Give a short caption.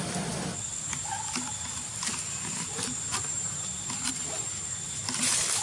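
Outdoor ambience.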